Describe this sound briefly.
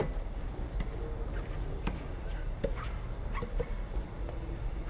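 Tennis balls struck with rackets and bouncing on a hard court during a practice rally: several sharp pocks at uneven spacing.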